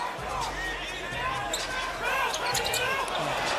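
Basketball court game sound: short sneaker squeaks on the hardwood and a few ball bounces, over a steady arena crowd rumble.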